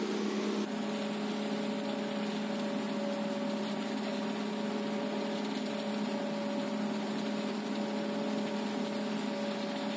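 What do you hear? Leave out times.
Engine of an Ajax Fiori Argo 2000 self-loading concrete mixer running steadily.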